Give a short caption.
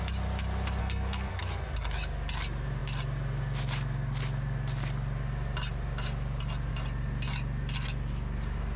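Stick welding: the arc crackles and sizzles over the steady drone of the welding machine.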